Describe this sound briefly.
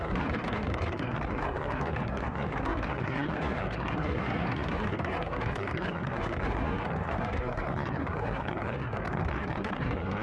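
Steady, even rushing noise of wind and surf on a beach, with no firework bangs heard.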